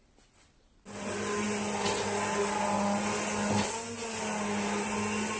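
Electric stick blender running in a pot of cooked prunes, apples and onion in vinegar, blitzing it into a smooth brown sauce. It starts about a second in, runs steadily with a brief dip in pitch about two-thirds of the way through, and cuts off suddenly.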